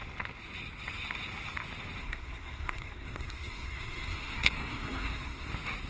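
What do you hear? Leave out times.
Snowboard sliding and carving down packed snow: a steady scraping hiss with scattered short clicks from the board's edges.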